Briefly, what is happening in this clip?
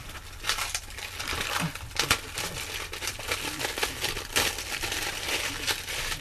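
Plastic shrink wrap being torn and peeled off a DVD case, crinkling in an irregular run of crackles with a few sharper snaps.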